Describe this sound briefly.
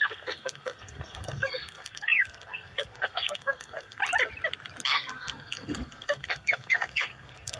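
A flock of rose-ringed parakeets feeding on rice grains spread on concrete: many sharp clicks of beaks pecking at the grains, mixed with short chirps and squawks.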